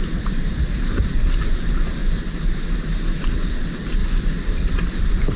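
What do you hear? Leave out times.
Steady chorus of night-calling insects, a continuous high-pitched shrill, over a low rumble, with a few faint knocks.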